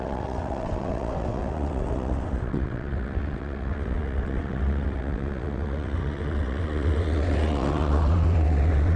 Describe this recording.
This recording covers the walk from the spot marked on the map, through the spaces between apartments blocks to busy Princenstrasse. Jays squawk in the tree tops and my footsteps shuffle through dry fallen leaves. There are distance shouts from the nearby Lobecksportsplatz, which always seems busy. These green spaces between the buildings were once completely accessible. However they are now crossed by a maze of dark green wire fences. It's often hard, if not impossible, to find a way through. On this occasion I had to almost retrace my steps to get out.